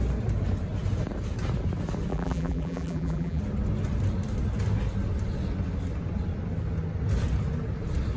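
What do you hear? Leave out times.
Scania K230UB single-deck bus with its five-cylinder diesel engine running steadily as the bus drives along, heard from inside the passenger cabin near the front. Road noise comes through, with a few sharp rattles from the bus interior.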